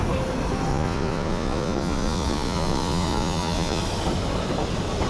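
BR Standard Class 2MT steam locomotive 78018 and its coaches rolling past a station platform, with a steady, even noise of wheels running on the rails.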